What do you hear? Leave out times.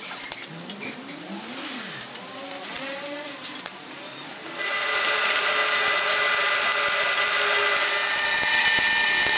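Angle grinder cutting steel, its motor whine rising and falling as it bites.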